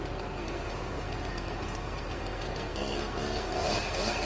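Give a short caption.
Two-stroke chainsaw running at low speed.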